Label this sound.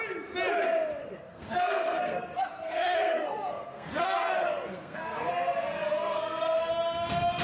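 wrestling match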